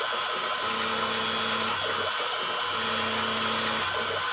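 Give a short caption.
CNC-converted mini mill peck-drilling into a wooden board: the spindle motor runs steadily.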